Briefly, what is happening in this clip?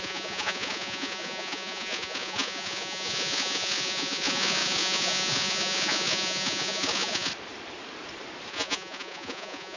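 Wind buffeting the microphone: a steady noisy rush with low rumbling gusts, changing abruptly several times.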